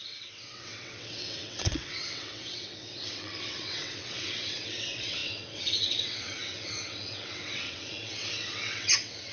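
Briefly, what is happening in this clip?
Rainbow lorikeets squawking.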